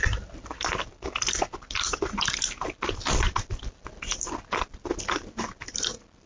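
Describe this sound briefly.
Close-miked eating sounds: biting and chewing chicken masala curry, a dense run of short sharp mouth sounds.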